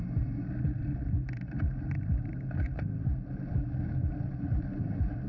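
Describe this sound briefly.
Wind buffeting a bike-mounted action camera's microphone during a fast road-bike descent: a loud, steady low rumble.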